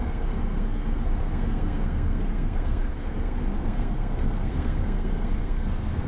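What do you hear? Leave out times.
Steady engine and tyre noise from inside the cab of a heavy vehicle driving through a road tunnel, dominated by a deep low rumble.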